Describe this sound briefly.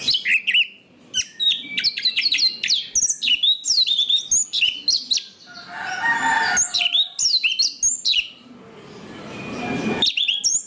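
Orange-headed thrush singing loudly.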